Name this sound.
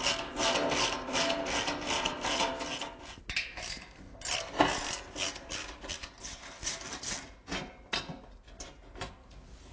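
ratchet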